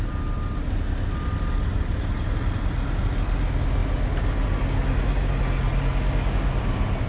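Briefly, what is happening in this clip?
Heavy diesel dump truck engines running loudly.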